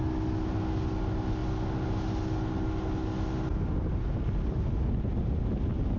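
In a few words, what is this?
outboard motor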